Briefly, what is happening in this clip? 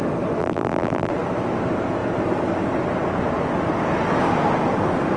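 Free-improvisation noise drone from amplified stringed instruments.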